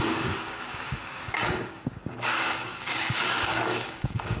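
Grated beetroot sizzling in a hot steel kadai just after a little water is poured in, while a metal spatula scrapes and stirs it against the pan. The sizzle fades gradually, with a loud scrape about a second in, more scraping in the middle and a sharp click near the end.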